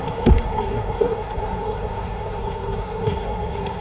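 A sharp, loud knock on the canoe about half a second in, then two fainter knocks, as a hooked crappie is landed alongside the boat, over a steady faint hum.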